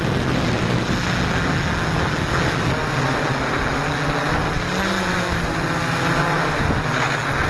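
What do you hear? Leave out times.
Hexacopter's electric motors and propellers humming steadily, the pitch shifting slightly up and down as the throttle changes, heard through the onboard camera's microphone with stiff wind rushing over it.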